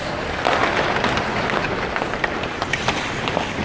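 Ice hockey skates scraping over the ice, with a string of sharp clacks from sticks and puck, the loudest about two-thirds of a second in, echoing in a large empty arena.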